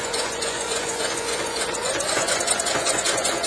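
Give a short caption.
Home sewing machine stitching a row of pintucks with a 2 mm twin needle and pintuck foot, running steadily at a rapid stitch rate.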